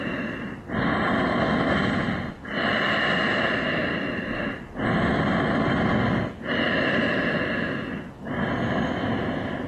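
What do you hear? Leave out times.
A person breathing deeply and audibly while holding a seated yoga pose.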